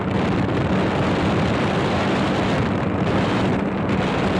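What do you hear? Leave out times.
Speedboat engine running steadily while the boat is underway: a constant, unchanging hum under a thick rush of noise, with wind buffeting the microphone.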